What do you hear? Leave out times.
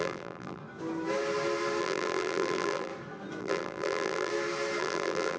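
Steam locomotive's chime whistle blowing several blasts, each sounding a chord of several tones over a steam hiss. The blasts run long, long, short, long.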